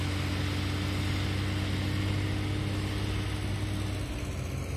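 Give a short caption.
Diesel tractor engine running under load, pulling a loaded trailer through soft mud.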